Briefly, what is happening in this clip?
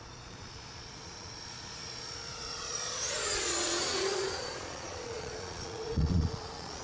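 Radio-controlled model jets' turbine engines whining overhead.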